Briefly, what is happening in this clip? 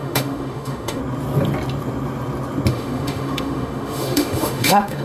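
Metal spoons and forks clinking and scraping against a glass serving bowl: scattered clinks.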